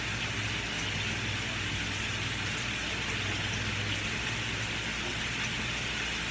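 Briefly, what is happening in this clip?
Ground beef frying in a skillet of onions, butter and bacon grease, with a steady, even sizzle.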